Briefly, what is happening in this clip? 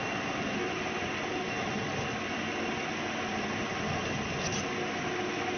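Chinese WM210V-type benchtop metal lathe running with a steady whine as its spindle turns the workpiece.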